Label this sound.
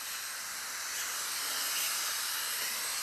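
spray gun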